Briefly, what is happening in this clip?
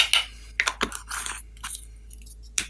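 Small plastic novelty containers being handled, opened and tapped: scattered light clicks and taps.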